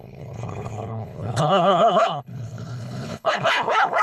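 Mother dog growling low and steadily, then breaking into a wavering, rising-and-falling yowl and a run of shorter yowling barks near the end. It is a protective warning at a person close to her newborn puppies.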